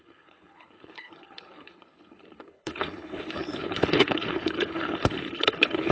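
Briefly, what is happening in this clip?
Mountain bike rolling over a snowy trail, rattling and knocking. The first part is fairly quiet, with scattered clicks.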